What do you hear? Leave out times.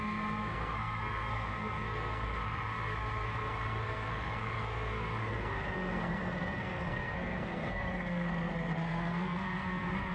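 Superkart's 250cc two-stroke engine heard onboard at racing speed.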